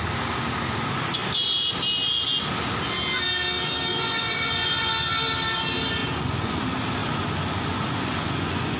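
Highway traffic noise from heavy trucks passing, with a vehicle horn sounding twice: a short blast about a second in and a longer one from about three to six seconds in.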